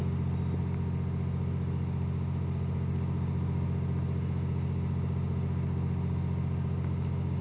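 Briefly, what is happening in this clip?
A fishing boat's engine running steadily with a deep, even hum and a thin high whine above it.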